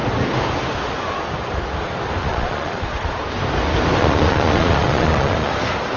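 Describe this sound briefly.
Sea waves breaking on the shore.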